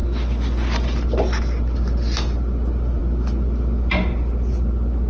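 Page of a large paper coloring book being turned by hand: a faint rustle of paper with a sharp click a little past two seconds and another near four seconds, over a low steady hum.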